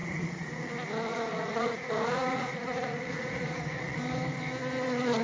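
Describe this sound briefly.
Sound-designed soundtrack drone.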